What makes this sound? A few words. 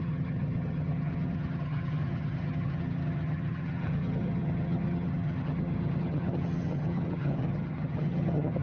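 dump truck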